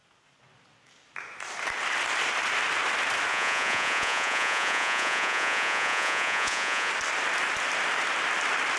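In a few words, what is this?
audience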